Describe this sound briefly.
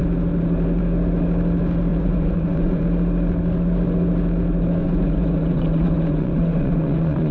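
Engine of an off-road vehicle running at a steady pace along a sandy trail, a constant loud drone with low rumble underneath.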